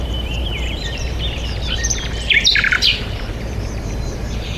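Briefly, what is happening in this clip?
Songbirds singing.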